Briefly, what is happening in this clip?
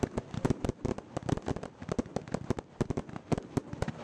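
Fireworks display: a rapid, continuous barrage of bangs and crackling from bursting aerial shells.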